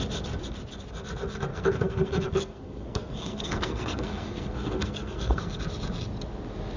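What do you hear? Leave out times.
A thin knife blade run around the inside of a stainless steel ring mould, scraping against the metal and the cake's edge to loosen a baked soufflé pancake.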